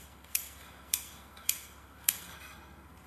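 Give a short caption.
Bonsai scissors snipping through the fine roots of a shinpaku juniper's root ball.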